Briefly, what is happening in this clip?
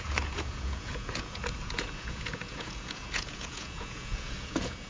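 Light crinkling and scattered clicks of a plastic strip being handled and wrapped around a bud graft.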